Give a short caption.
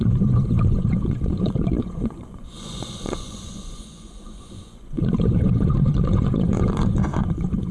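Scuba diver breathing through a regulator underwater: a short hiss on each inhale.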